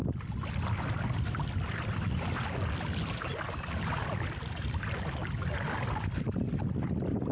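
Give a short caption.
Legs wading through deep floodwater, the water sloshing and swishing with each stride, with wind buffeting the microphone.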